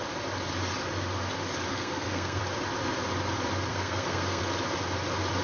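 Diced meat and vegetables sizzling steadily as they fry in a pan, over a continuous low hum.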